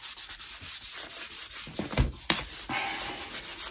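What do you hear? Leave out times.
Cotton round rubbing ink onto the gilded page edges of a Bible in quick repeated strokes: a soft, fast scratching of fibre on paper.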